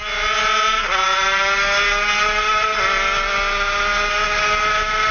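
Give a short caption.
80cc two-stroke shifter kart engine at full racing effort, heard from on board: its pitch climbs again and again, each climb cut off by a sudden drop as it shifts gear.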